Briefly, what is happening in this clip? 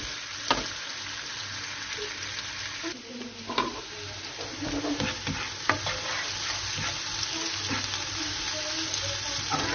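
Sliced green charleston peppers sizzling in melted fat in a frying pan as they soften, with a plastic spoon stirring them and now and then clicking and scraping against the pan.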